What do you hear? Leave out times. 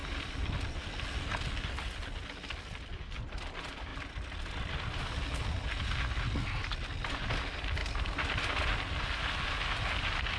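Mountain bike riding fast over a rocky trail: tyres crunching and crackling over gravel and rocks, the bike rattling, with a steady low rumble of wind on the microphone.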